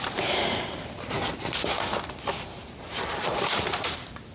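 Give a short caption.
Pages of a thick paper journal, kept in a traveler's notebook cover, being turned one after another.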